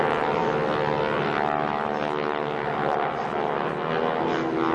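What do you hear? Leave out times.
Military fast jet flying past, its engine noise a steady loud rush with a tone that shifts slowly.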